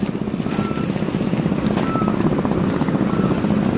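Strong wind buffeting the microphone, a steady low rumble, with a sharp click right at the start.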